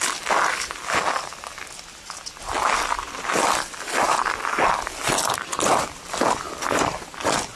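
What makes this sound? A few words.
footsteps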